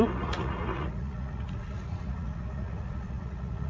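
A steady low hum, with one or two computer-keyboard key clicks in the first second.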